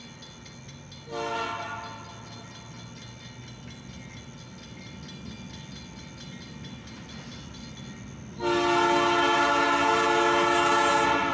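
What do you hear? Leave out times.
Freight diesel locomotive's air horn sounding a chord of several notes as the train approaches.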